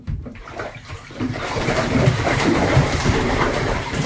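Steady rush of running water, building over the first second or so and then holding steady.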